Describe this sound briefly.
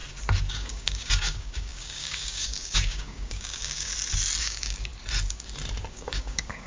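Dessert cup packaging being torn open and crinkled close to the microphone, in several tearing spells, with light knocks from handling.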